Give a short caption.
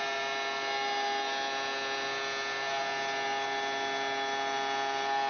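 Small electric bilge pumps running with a steady, even whine made of several fixed tones.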